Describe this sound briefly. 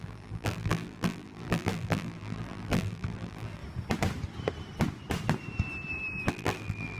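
Aerial firework shells recorded close up, bursting in quick succession: a dense run of sharp bangs over a continuous low rumble.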